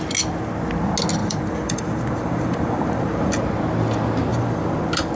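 A few separate sharp metallic clicks and ticks of a small tool and fingers working the throttle screw and linkage on a Linkert carburetor, over a steady low hum.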